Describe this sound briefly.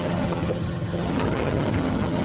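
Komatsu hydraulic excavator's diesel engine running with a steady hum while its arm crunches through the wooden debris of a demolished house.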